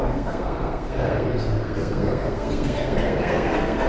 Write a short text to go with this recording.
Ten minute meditation in St Marys Minster Church. Parishioners chat as they leave the eucharist service, a till bleeps as Christmas cards are sold for charity on one side of the nave. On the other side, tea and biscuits are offered to visitors (Spaced pair of Sennheiser 8020s with SD MixPre6).